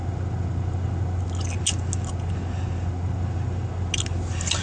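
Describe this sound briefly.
Gum chewing close to the microphone.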